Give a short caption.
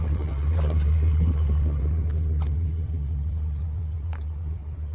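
Car engines rumbling at low revs.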